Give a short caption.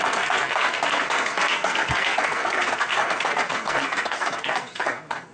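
Audience applauding.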